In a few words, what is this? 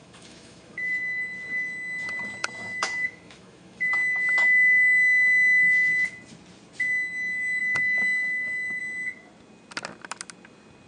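oven beeper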